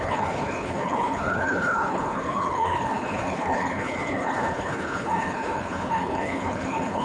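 Sirens wailing: several overlapping tones that each rise and fall slowly over a few seconds, with a short tone beeping on and off at a steady pace, over a steady hiss.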